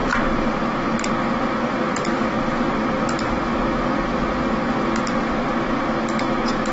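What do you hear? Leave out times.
Scattered single clicks of a computer mouse and keyboard, about a dozen spread irregularly, over a steady faint hum.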